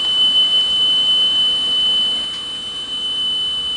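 Steady 3 kHz test tone from a test cassette, played on a Telefunken CR100 boom box's tape deck and heard through its speakers.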